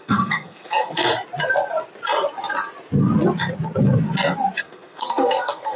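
Fireworks and firecrackers going off across the city: many separate sharp bangs and cracks at varying distances, with heavier, deeper bangs from about three seconds in.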